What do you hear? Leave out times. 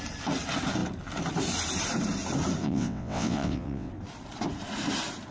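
Irregular knocks and clinks of things being handled and set down.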